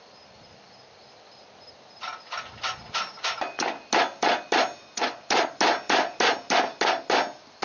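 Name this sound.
mortar and pestle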